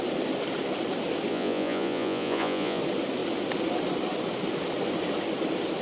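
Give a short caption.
Steady rushing of flowing water, like a small stream or irrigation channel running, even and unbroken, with a few faint ticks.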